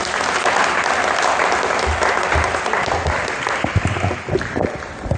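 Audience applause, faint, thinning out and dying away about four and a half seconds in.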